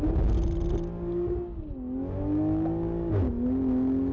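2020 Toyota Supra engine running loud with its exhaust removed, accelerating hard. The pitch climbs and then drops at two fast upshifts, about one and a half seconds in and again about a second and a half later.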